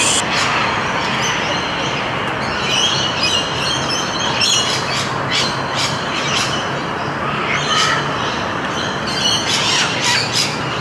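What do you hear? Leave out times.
Birds chirping in short scattered calls over a steady faint outdoor background hiss.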